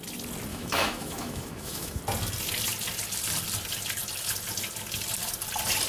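A sharp clink about half a second in, then a kitchen tap running into a stainless steel sink as a plate is washed by hand under the stream.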